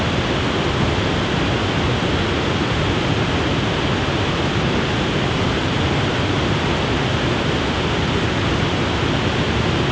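Steady rushing of water from a broad, stepped waterfall spilling over rock ledges into a river pool, even and unchanging.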